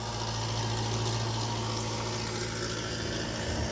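Engine-driven irrigation water pump running steadily, a continuous low hum at an even pitch, drawing water from the river.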